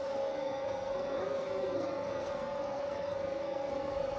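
Steady electric machine hum with two clear held tones, unchanging throughout.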